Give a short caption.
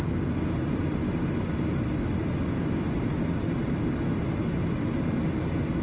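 Steady in-flight cabin drone of a Boeing 737-800, heard from a seat over the wing: a low rumble from its CFM56-7B turbofans and the rush of air past the fuselage, with a few faint steady tones above it.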